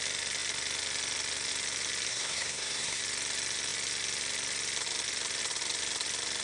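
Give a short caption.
Miniature five-cylinder radial engine model running steadily, its wooden propeller spinning.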